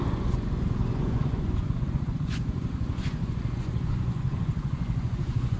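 Motorbike engine running steadily while riding, a dense low rumble with rapid pulsing. Two short sharp clicks sound about halfway through.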